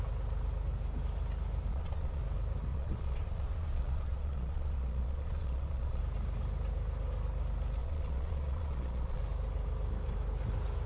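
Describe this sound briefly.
1978 County 4600 Four tractor's 3.3-litre three-cylinder diesel engine running steadily under load as it pulls a two-furrow mounted plough through the soil, a constant low drone.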